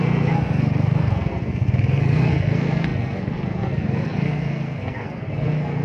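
Motorcycle engine running close by, a low hum that drops out and comes back in stretches, with voices of a busy street around it.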